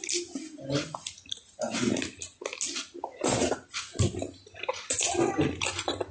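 Close-up chewing of a mouthful of boiled pork fat, with irregular soft smacks and clicks of the mouth a few tenths of a second apart.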